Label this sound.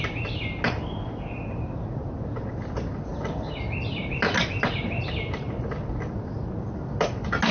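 bird song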